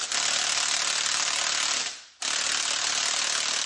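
Impact wrench hammering in two runs with a short stop about two seconds in, turning the jacking screw of an internal coil spring compressor to slowly let the tension off a front coil spring.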